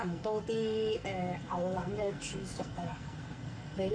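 A woman speaking, in short phrases with brief pauses, over a steady low hum.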